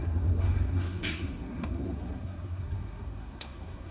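Low steady hum with a few faint clicks and rustles of a plastic LED driver box being handled and set down.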